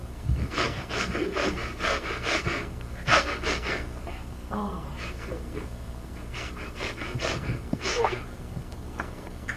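A baby's quick, breathy panting in short runs of several puffs a second, with a few soft vocal sounds between runs.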